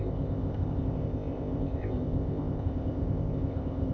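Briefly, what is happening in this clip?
Inside a MAN NL313F CNG city bus.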